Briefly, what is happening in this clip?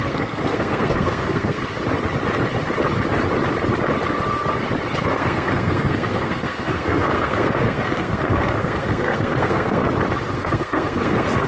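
Passenger train coach running along the track, heard from its open door or window: a steady rumble of wheels on rails mixed with wind buffeting the microphone.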